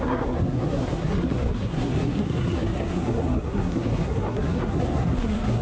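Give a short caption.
Wind buffeting the microphone of a handlebar-mounted camera on a moving motorbike, over the bike's engine and road noise.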